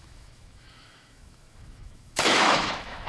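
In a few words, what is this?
pistol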